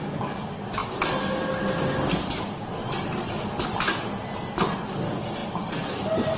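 Benchtop bridge-wire coiling machine at work: irregular metallic clicks and clinks as small metal parts are handled and fed to it. A steady whine from the machine sets in about five and a half seconds in.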